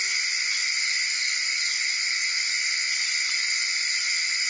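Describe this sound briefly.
Steady night-time insect chorus, several shrill unbroken trills layered at different pitches, the highest one pulsing unevenly.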